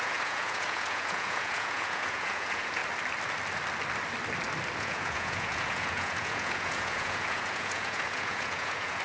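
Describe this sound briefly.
Concert audience applauding steadily.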